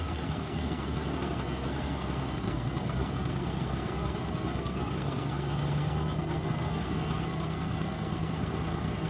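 Mercury 225 outboard motor idling steadily, its note rising a little about halfway through.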